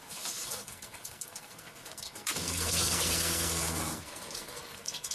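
Water from a hand-held shower head spraying and dripping onto an RV's plastic shower pan as a new single-lever shower valve is tested. About two and a half seconds in, a steady low motor hum (the motorhome's water pump) starts suddenly with a louder rush of spray, then fades out under two seconds later.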